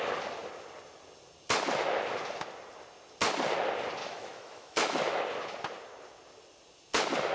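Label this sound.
gunshot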